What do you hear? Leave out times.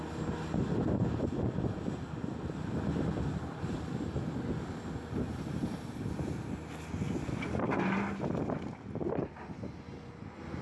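Komatsu PC450 long-reach excavator working: its diesel engine and hydraulics run steadily with a held hum, while knocks now and then come from the bucket digging and dropping rock and mud.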